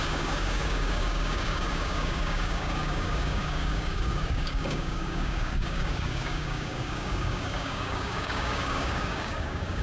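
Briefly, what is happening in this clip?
Car engine running steadily at idle.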